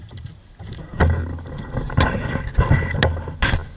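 Camera handling noise: a few sharp knocks and clicks over a low rumble as the camera is picked up and repositioned, starting about a second in.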